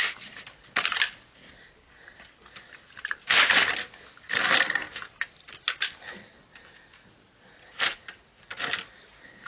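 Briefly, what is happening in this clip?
Scraping and rustling of a thin cardboard box lid on concrete as it is pushed by hand and stepped on by a puppy: eight or so short noisy scrapes at irregular intervals.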